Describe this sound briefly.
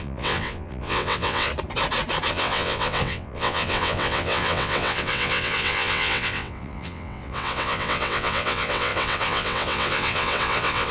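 Sandpaper sponge pad scrubbed rapidly back and forth over the rusty steel blade of a carving chisel coated in baking soda paste, scrubbing off the rust. It goes in several bouts with brief pauses between them.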